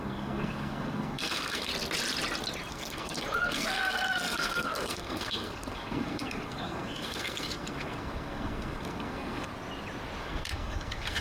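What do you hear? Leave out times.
Liquid pouring and trickling into a steel bowl as a faint steady hiss. Later come scattered clicks and short rustling handling noises.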